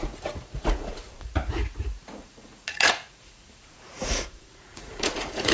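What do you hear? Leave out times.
A knife blade scraping and slicing through packing tape on a cardboard box, with irregular clicks and taps from handling the box.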